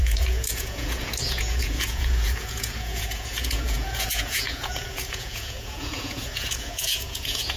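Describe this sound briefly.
Scattered small clicks and taps of hands and tools working cold-porcelain clay on a work table.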